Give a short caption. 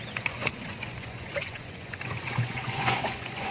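Shallow muddy water sloshing and splashing in many small irregular splashes.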